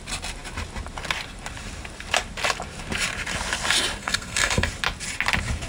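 Origami paper rustling and crinkling as a many-layered folded model is worked and creased by hand. It comes as faint, irregular crackles, with a sharp one about two seconds in and a cluster near the end.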